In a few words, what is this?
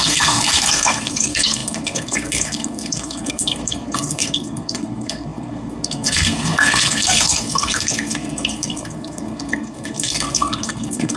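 tap water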